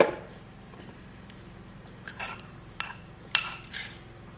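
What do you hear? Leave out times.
Metal spoon clinking and scraping against a ceramic bowl and a small glass jar as a ground spice mix is spooned into the jar: scattered sharp clinks with a short ring.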